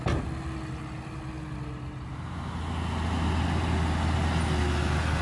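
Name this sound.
diesel engine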